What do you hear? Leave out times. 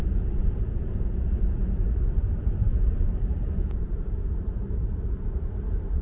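A steady low rumble with no speech.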